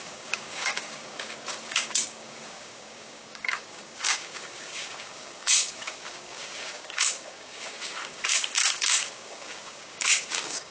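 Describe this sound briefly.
Airsoft single-action revolver: a run of small mechanical clicks as its cylinder is handled.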